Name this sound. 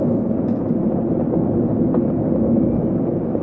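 rain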